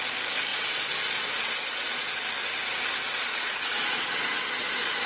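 Nolting long-arm quilting machine running steadily, its needle stitching down a raw-edge fabric appliqué.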